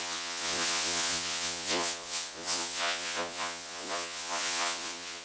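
Thin plastic sheeting rustling and crackling as it is unfolded and handled, in many short irregular crinkles.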